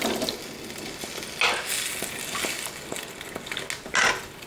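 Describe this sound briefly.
Potatoes going into a nonstick skillet of broth and a large spoon stirring them, knocking against the pan: scattered soft clunks and splashes.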